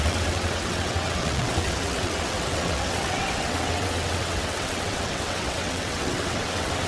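Steady rushing of an indoor artificial waterfall pouring down rock-work, heard as an even, unbroken wash of noise.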